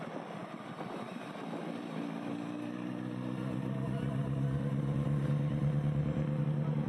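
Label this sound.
engine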